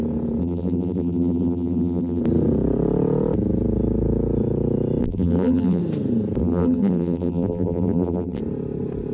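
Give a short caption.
Kawasaki Ninja ZX-10R's inline-four engine running as the bike is ridden slowly.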